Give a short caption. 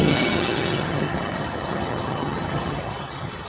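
A motor scooter passes close by on the road.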